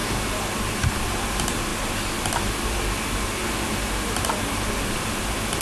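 About five short, sharp computer mouse clicks spread over several seconds, over a steady low microphone hum and hiss.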